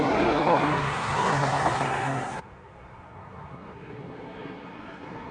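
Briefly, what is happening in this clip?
A Hyundai Kona N's 2.0-litre turbocharged four-cylinder engine driven hard past on a track: three pass-bys that each swell and fade, the first cut off abruptly.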